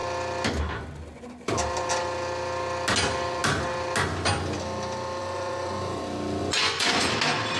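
Hydraulic guided-bend test press running with a steady hum, which drops out briefly about a second in, as its ram forces a welded 3/8-inch steel test coupon down into the die. Sharp metallic ticks and cracks come as the strip bends, a few around the middle and a cluster near the end. This is a bend test that stretches the weld to bring out any flaw or trapped slag.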